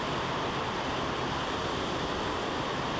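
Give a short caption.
Steady, loud rush of airflow over a camera on the wing of an aerobatic biplane in flight, with the engine and propeller droning under it.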